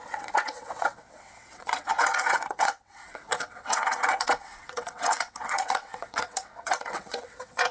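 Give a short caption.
Screw-type knockout punch being tightened with locking pliers, its cutting edge working through the plastic wall of a junction box: bursts of creaking and scraping with sharp metallic clicks between them, over several strokes of the pliers.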